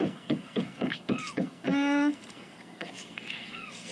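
A quick, uneven run of about eight light clicks or taps over the first couple of seconds, then a short, steady, hummed "mm" from a child while tasting the food.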